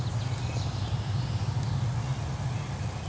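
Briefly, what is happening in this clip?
Outdoor ambience: a steady low rumble with birds calling over it. The calls are short rising whistles in groups of three and stretches of fast, even trills, with scattered small chirps.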